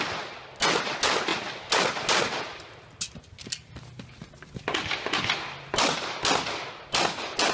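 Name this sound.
pistol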